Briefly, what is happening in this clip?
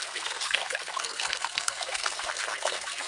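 Hot-spring bath water trickling and splashing steadily, a light babble with many small splashes.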